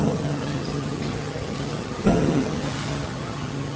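Two dull booming thuds about two seconds apart, each dying away with a reverberant tail.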